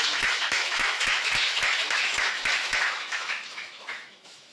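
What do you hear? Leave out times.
Congregation applauding.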